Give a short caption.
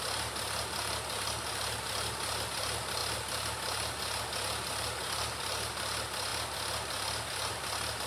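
Caterpillar 3126 inline-six diesel engine (2003) idling steadily, with an even, unchanging firing pulse.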